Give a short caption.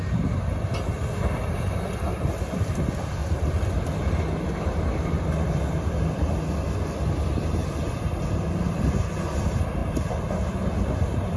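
Heavy diesel mining machinery (excavators, a bulldozer and haul dump trucks) running and working together, a steady deep engine rumble.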